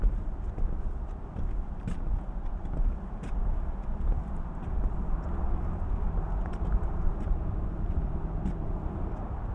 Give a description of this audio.
Crossing over the wooden boardwalk at the Heritage Park Trail. Footsteps on wooden planks can be heard throughout. The zipper on my sweatshirt jangled during the walk and got picked up on the recording. A few breaths can also be heard, but I did what I could to keep myself out of the recording. [Tascam Dr-100mkiii w/ Roland CS-10EM binaural microphones/earbuds]